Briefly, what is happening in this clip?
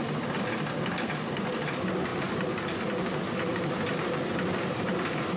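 Water-powered millstones grinding maize: a steady mechanical drone with a fast, even clatter running through it.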